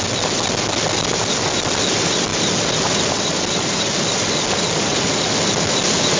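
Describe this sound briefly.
EH-101 Merlin helicopter hovering, heard from inside the cabin at the open door: a loud, steady rotor and engine noise with thin, steady high tones on top.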